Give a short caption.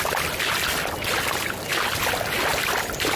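Small waves lapping and washing on a sandy beach, an irregular splashing and fizzing of water with no steady tone.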